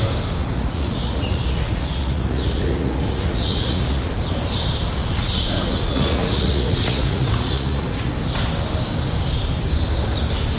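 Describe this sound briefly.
Small birds chirping faintly, many short high notes repeated irregularly, over a low steady hum.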